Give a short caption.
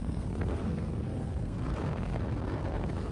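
Wind rushing over the microphone of a motorcycle riding at highway speed, with the engine and tyre noise underneath.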